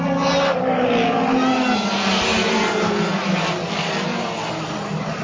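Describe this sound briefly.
A pack of race cars running laps on a short oval, the engines loud together, their pitch rising and falling as the cars pass.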